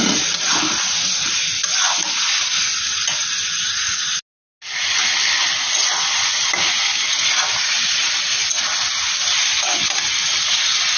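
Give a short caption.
Chicken pieces and potatoes sizzling loudly as they fry in spice paste in a metal pan, with a steel spatula stirring them.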